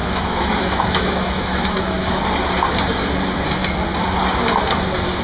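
Rowing machine's flywheel whooshing steadily under a hard row, with a small knock about every two seconds as each stroke comes round.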